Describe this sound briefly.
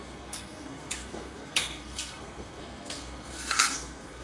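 Close-miked eating sounds: chewing and wet lip smacks, with fingers mixing rice and curry on a steel plate.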